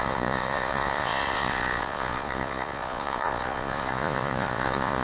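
City street traffic noise heard from a moving bicycle: a steady rumble with a brief cluster of clicks a little past halfway and a low steady engine hum coming in near the end.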